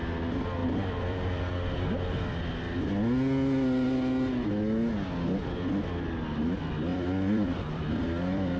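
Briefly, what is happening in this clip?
Two-stroke Husqvarna TE300i dirt bike engine being ridden on a trail, revving up and down over and over, its pitch rising and falling with the throttle and gear changes.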